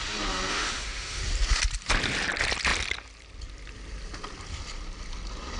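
Kawasaki 650SX stand-up jet ski's two-stroke engine running through rough sea, with a loud burst of spray and water crashing over the craft from about two seconds in. After that the engine fades and the sound turns duller, with a low rumble and water sloshing.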